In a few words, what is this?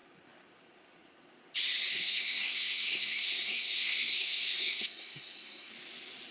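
airbrush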